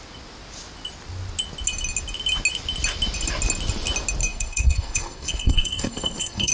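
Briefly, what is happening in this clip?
High metallic tinkling of small bells, scattered irregular pings that come and go through most of it, over dull low thumps of movement in snow.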